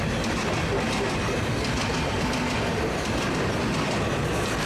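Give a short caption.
Intermodal freight train cars rolling past over a railroad diamond crossing: a steady rumble of wheels on rail with rapid clicks and clacks from the joints.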